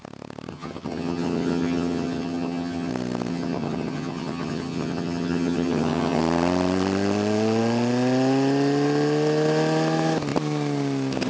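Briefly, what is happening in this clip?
Motorcycle engine pulling up a mountain road, heard from on the bike.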